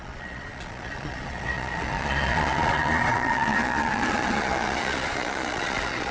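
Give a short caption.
Amtrak passenger train passing at speed.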